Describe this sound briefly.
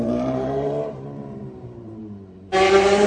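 Inline-four superbike with an SC-Project exhaust accelerating hard, its engine note climbing.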